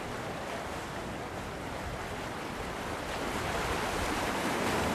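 Sea surf washing onto the shore, a steady rush that swells louder near the end.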